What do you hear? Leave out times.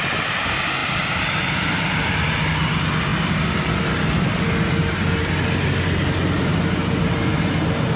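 Doosan NHP1500WCU diesel air compressor with its 600 hp Cummins engine running at a steady speed: a loud rushing roar over a low engine hum.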